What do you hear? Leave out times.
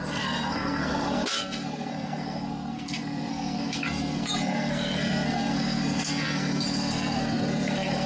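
A compact tractor's diesel engine idling steadily, with a few sharp metal clanks from a steel jack stand being handled and set down.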